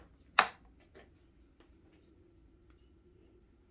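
Toggle switches on a homemade DC motor control box clicking as the power is switched on: two sharp clicks about half a second apart, then a few faint ticks. A faint steady hum follows.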